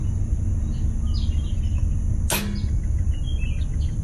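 Steady low rumble with birds chirping, and one sharp click about two and a half seconds in as an air brake solenoid valve on the truck's rear axle is triggered in a test.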